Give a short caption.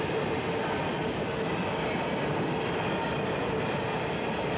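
Covered hopper cars of a freight train rolling past on the rails: a steady loud rumble and clatter of wheels on track.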